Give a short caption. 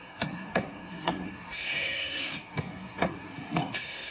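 Carbide saw-blade sharpening machine grinding a carbide-tipped circular saw blade tooth after tooth.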